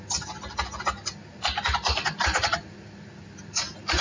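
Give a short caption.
Computer keyboard typing: a username is keyed in at a login prompt, in short runs of keystrokes with pauses between them.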